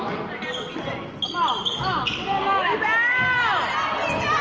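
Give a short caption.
Basketball game on a hardwood gym floor: the ball bouncing and sneakers squeaking as players run the court, with players' voices calling out, all echoing in the gym.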